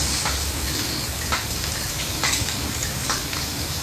Via Montegrappa, Levice CN, Italia - Baia Blanca Reloaded
Audio recording inside former Bay Blanca nightclub now disused: late afternoon, winter, fog, light rain. Walking inside, staying for a while, walking back out, on the main road.